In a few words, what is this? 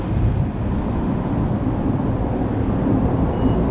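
traffic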